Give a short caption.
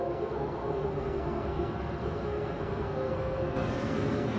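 Steady jet cockpit noise of an F-16 Fighting Falcon in flight, heard from inside the canopy: engine drone and rushing air with a few steady hum tones.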